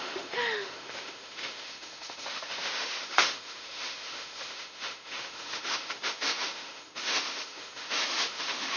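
White paper wrapping crinkling and rustling as it is unwrapped by hand from a pack of pencils, with a sharp tap about three seconds in.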